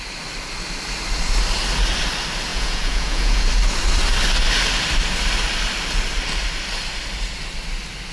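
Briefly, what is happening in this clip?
Whitewater rapids rushing around a kayak, heard close to the water.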